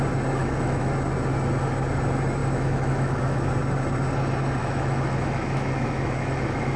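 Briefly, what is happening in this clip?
Cockpit noise of a Piper Meridian in flight: the PT6A turboprop engine and propeller giving a steady low drone over the rush of airflow.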